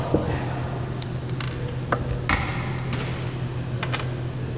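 Four scattered sharp clicks and light knocks of a cordless drill and small metal parts (screws and a valve cover) being set down and handled on a wooden workbench, the loudest about halfway through and the last with a brief metallic ping.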